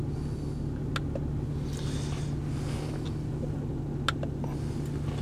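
2004 Mercury Sable's 3.0-litre DOHC V6 idling steadily, heard from inside the car, with a couple of faint clicks.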